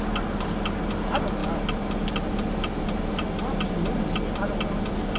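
Vehicle indicator relay clicking evenly, about three clicks a second, over the steady hum of an engine heard from inside the cab.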